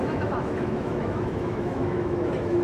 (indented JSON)
{
  "title": "Museums Quartier main yard, Vienna",
  "date": "2011-08-16 16:28:00",
  "description": "people and sound art in the MQ on a sunny afternoon",
  "latitude": "48.20",
  "longitude": "16.36",
  "altitude": "189",
  "timezone": "Europe/Vienna"
}